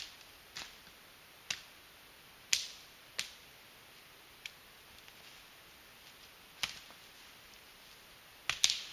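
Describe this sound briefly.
WC Knives 'Prepper' chopper blade hacking through small branches while clearing a trail: about a dozen sharp chops at an uneven pace.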